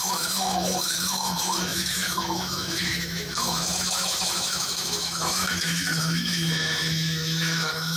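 Battery-powered toothbrush buzzing steadily while brushing teeth, its hum changing in tone as the brush moves around the mouth.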